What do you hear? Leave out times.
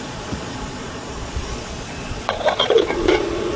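Water boiling steadily in an aluminium pot.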